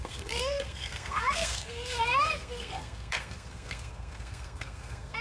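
A young child's high-pitched voice calling out in several drawn-out, wavering cries, with one sharp knock about three seconds in.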